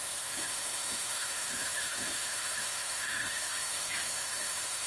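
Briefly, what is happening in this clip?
Kitchen tap running steadily into a sink while glass mason jars are washed with a bottle brush.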